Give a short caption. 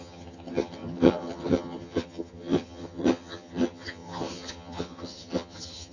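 Raw carrot being bitten and chewed close to a foam-covered microphone.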